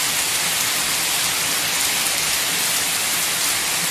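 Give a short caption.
Heavy rain pouring onto a paved car park, a steady hiss of drops splashing on wet asphalt.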